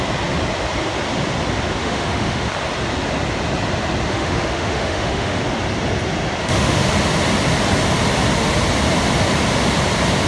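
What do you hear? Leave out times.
A large, many-tiered waterfall rushing, heard as a steady, even roar of falling water.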